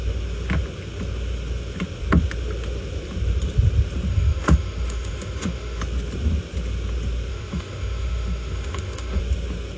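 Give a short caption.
Scattered clicks and knocks of hand tools, screws and plastic and metal parts being handled while taking apart a semi truck's heater box.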